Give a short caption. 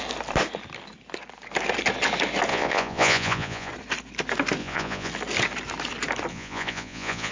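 Cardboard toy box and clear plastic bag being handled and pulled apart: irregular crinkling and crackling of plastic and card.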